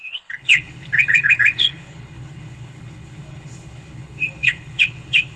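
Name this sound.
bird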